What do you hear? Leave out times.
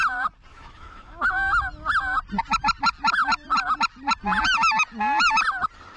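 Specklebelly (greater white-fronted goose) calling.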